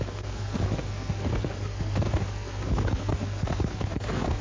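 Surface noise of an old film soundtrack: steady hiss with irregular crackles and pops over a constant low hum.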